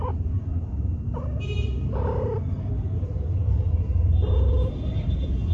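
Cat purring steadily, with four short cat calls scattered through it.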